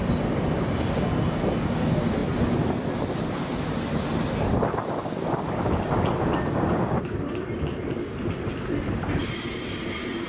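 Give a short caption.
A train moving slowly through a station.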